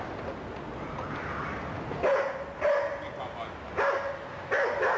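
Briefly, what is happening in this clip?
A dog barking.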